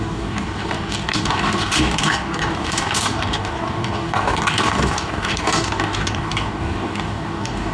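Ice cubes and hard plastic ice packs clattering and knocking against each other in a bowl of ice water as the packs are moved about: a run of sharp clicks and knocks between about one and a half and five and a half seconds in, over a steady low hum.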